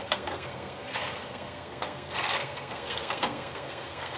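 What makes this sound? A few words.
kitchen utensils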